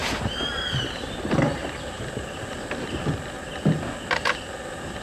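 Forest ambience: a bird gives a short arching whistled call about half a second in, with a few low rustles and two quick sharp clicks near the end.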